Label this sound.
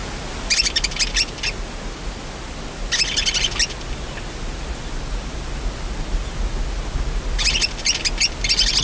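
barn owl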